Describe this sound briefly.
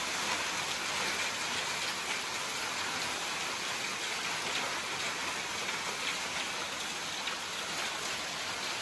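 Small hail and heavy rain falling on wet brick paving and a rendered balustrade: a dense, steady hiss of impacts with a few sharper ticks.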